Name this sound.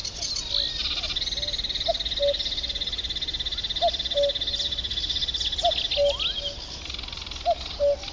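cuckoo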